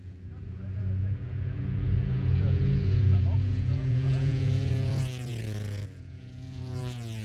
Silverstone Circuit, Towcester, UK - british motorcycle grand prix 2013 ...
moto3 fp3 2013...
30 August 2013